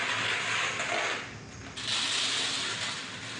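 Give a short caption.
Hands handling a metal tray and loose thin strands: rustling and scraping swishes with occasional clinks and sharp knocks.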